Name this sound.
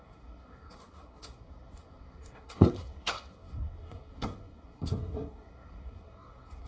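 knocking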